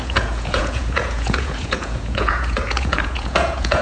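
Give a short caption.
A dog gnawing and chewing a raw lamb leg: irregular crunches and clicks of teeth on meat and bone.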